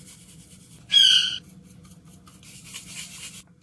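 A seasoning shaker shaken over a bowl: soft, fine rattling of the spice sprinkling out, in two spells. About a second in, a brief high-pitched squeak is the loudest sound.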